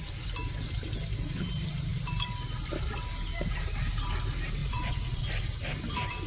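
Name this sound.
water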